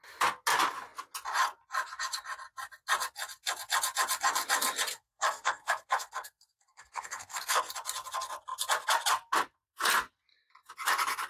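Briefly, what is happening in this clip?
Hand tool scraping caked grime off the thin metal heat shield from a BMW E30 motor mount. It comes in runs of quick scraping strokes broken by short pauses.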